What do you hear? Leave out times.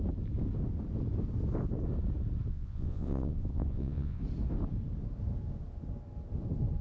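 Wind buffeting the camera's microphone, a heavy, uneven rumble that rises and dips with the gusts.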